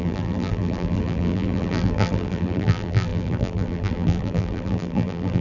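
Express passenger train running at speed: a steady rumble of the coach's wheels on the track, with irregular clacks over rail joints. The clacks come thickest between about one and a half and three seconds in.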